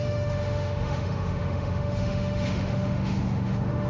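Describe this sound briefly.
Single-deck bus with an MCV body, heard from inside the passenger saloon: a steady engine rumble throughout.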